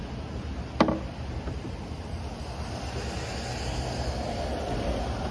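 Wind rumbling on the microphone, with one sharp click about half a second in as a hand works on the plastic tail light assembly.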